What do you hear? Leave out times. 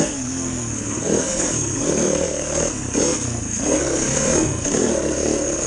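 Single-cylinder dirt bike engine running hard along a trail, its note rising and falling with the throttle and dropping briefly many times as the throttle is rolled off and picked up again.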